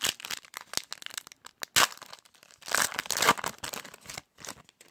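Foil wrapper of a Panini Prizm basketball card pack crinkling and tearing as it is ripped open by hand, a run of sharp crackles, loudest about two and three seconds in.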